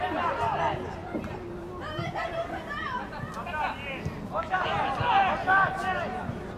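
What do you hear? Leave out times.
Several voices shouting and calling out across a football pitch during play, overlapping one another with short pauses between.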